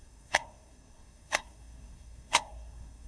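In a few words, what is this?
clock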